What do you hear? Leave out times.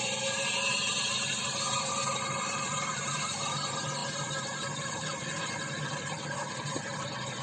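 Air compressor running steadily to drive an impeller air-lift pump.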